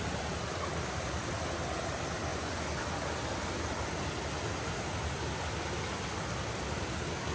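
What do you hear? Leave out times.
Waterfall rushing: a steady, unbroken wash of falling water close by.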